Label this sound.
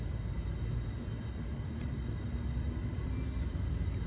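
vehicle engine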